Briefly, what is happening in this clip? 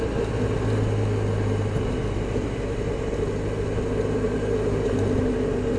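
Touring scooter's engine running at a steady cruise with road and wind noise, its note shifting a few times as speed changes.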